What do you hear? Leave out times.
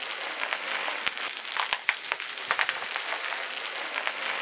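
Bubble wrap crackling and popping as a car tyre rolls over it.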